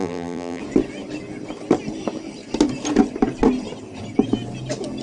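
Half a dozen sharp clicks and taps of a small metal tool and hands handling parts on a CRT TV's circuit board, spaced irregularly, the loudest a little past the middle.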